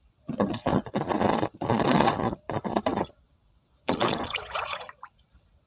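Breaths drawn and blown through a garden hose held in the mouth, several noisy rushes of air in the first three seconds, then one more about four seconds in just before he ducks under the water.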